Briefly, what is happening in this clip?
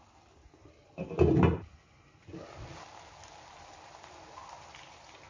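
Onions, tomatoes and ketchup sizzling in a frying pan while a wooden spoon stirs, scraping and knocking against the pan.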